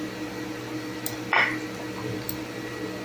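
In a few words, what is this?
click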